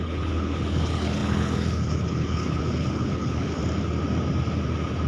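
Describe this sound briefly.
Motorbike engine running at a steady cruising speed, with wind rushing over the microphone; a couple of times the noise swells briefly, likely as other motorbikes pass close by.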